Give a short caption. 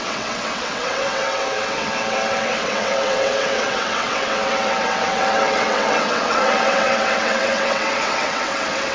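Several Lionel O-gauge toy trains running on tubular track: a steady rumbling clatter of wheels and motors.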